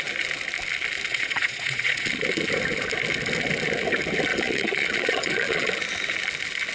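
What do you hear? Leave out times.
Scuba breathing heard underwater.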